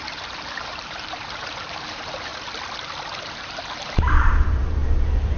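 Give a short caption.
Water trickling steadily.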